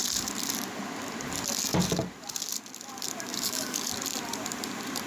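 Rustling and handling noise as a soap bar and cream jars are picked up and moved, in crackly bursts, with a single knock a little over one and a half seconds in.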